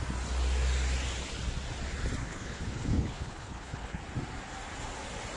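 Cars passing close by, one after another, their tyres hissing on wet asphalt. There is a short low thump about two and a half seconds in.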